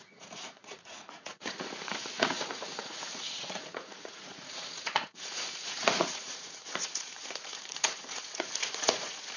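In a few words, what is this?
plastic packaging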